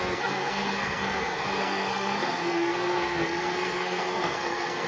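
Countertop electric blender running steadily at full speed, churning yogurt, sugar and milk into lassi.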